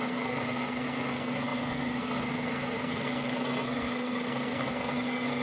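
Ninja blender motor running steadily with an even whine, pureeing roasted peanuts, dried chiles de árbol, garlic and water into a smooth sauce.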